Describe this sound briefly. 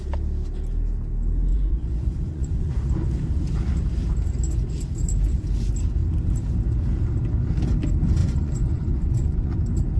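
Cabin sound of a Ram ProMaster City van driving: a steady low rumble of engine and tyres on the road, with a light metallic jingling and small rattles throughout.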